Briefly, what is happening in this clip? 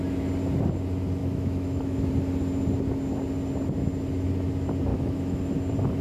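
Small wooden motor boat's inboard engine running steadily under way, a low, even drone with a higher steady hum over it.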